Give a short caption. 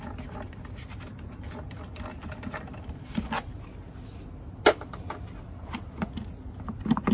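Hand-tool work on a scooter's transmission cover: a T-handle socket wrench clinking as bolts are loosened, with loose bolts and the plastic cover rattling and scraping.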